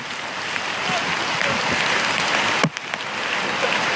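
Several people's footsteps rustling and crunching through fallen leaves as they hurry along a woodland path, the noise growing louder toward the end. A sharp knock a little before three seconds in is the loudest sound.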